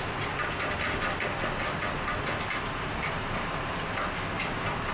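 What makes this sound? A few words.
hand tool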